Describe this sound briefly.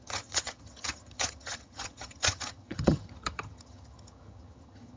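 A 3x3 speedcube being turned by hand: an irregular run of quick plastic clicks and clacks as the layers snap round.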